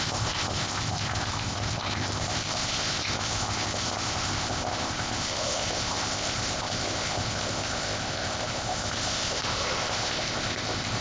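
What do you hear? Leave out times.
Hot oil in a cast-iron pot sizzling and bubbling steadily as cornmeal-coated catfish pieces are lowered in to deep-fry, with a few sharp pops here and there.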